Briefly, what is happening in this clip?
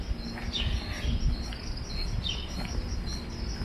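Small birds chirping in short, repeated calls over a steady high-pitched insect trill, with a low outdoor rumble and a few soft low thumps underneath.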